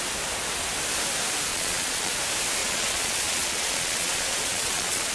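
Waterfall falling into a rock pool: a steady, unbroken rush of water.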